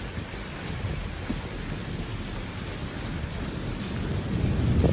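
Steady rain falling, with a low rumble building near the end.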